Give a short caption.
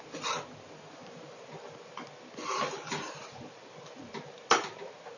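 Metal spoon stirring a thick masala paste in a metal pan, scraping along the pan with a few sharp clinks of the spoon against its sides.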